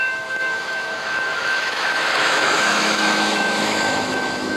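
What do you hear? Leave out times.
Railroad crossing bells ring steadily.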